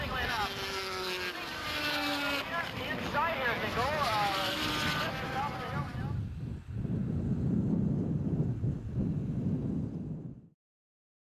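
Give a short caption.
Several road-racing motorcycle engines at high revs as the bikes race past, their pitch rising and falling.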